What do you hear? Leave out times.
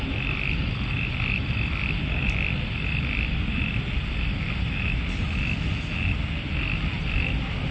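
A frog calling after rain.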